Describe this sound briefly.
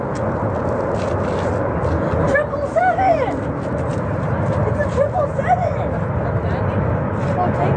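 Delta Airbus A330-900neo's Rolls-Royce Trent 7000 jet engines during the landing rollout.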